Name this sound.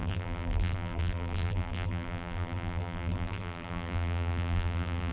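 ratchet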